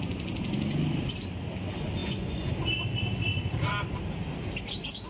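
Caged birds chirping and calling. A quick run of high chirps comes at the start, a held whistle-like call about three seconds in, and more short calls near the end, over a low steady rumble.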